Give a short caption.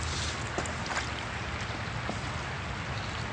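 Steady rush of a small creek's flowing water.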